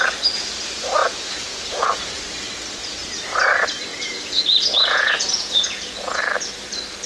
beautiful lake not so far from town. birds, frogs, wind...